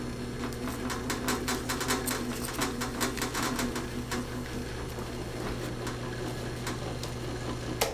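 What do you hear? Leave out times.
Porter-Cable PCB660DP floor drill press motor running with a steady, even hum.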